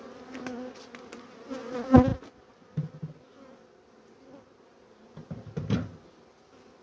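Honeybees buzzing steadily over a freshly opened hive full of honey frames. Two brief louder sounds stand out, about two and five and a half seconds in.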